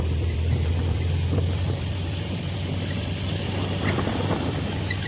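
Motor vehicle being driven: a steady low engine and road drone.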